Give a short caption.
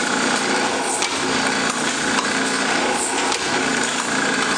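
Automatic PVC pipe drilling machine at work: the drill head's motor runs steadily while the bit bores holes through the plastic pipe, with frequent short knocks throughout.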